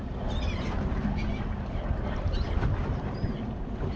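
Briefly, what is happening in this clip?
Wind and choppy water washing around a drifting boat, with seabirds giving short high calls over and over.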